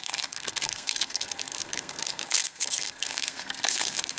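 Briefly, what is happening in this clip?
Foil booster-pack wrapper crinkling and tearing, with trading cards rustling and sliding against each other as they are flipped through, in bursts of busy crackling with quieter gaps.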